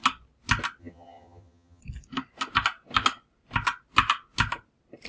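Computer keyboard being typed: single key clicks at an uneven pace, with a pause of about a second about a second in.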